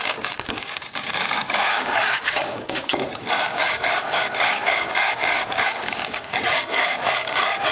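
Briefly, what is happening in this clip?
Aluminium Amal Monoblock carburettor's inlet flange rubbed back and forth face down on 180-grit wet-and-dry paper over a glass board, lapping the O-ring sealing face flat: a steady abrasive scraping.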